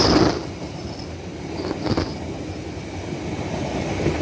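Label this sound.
train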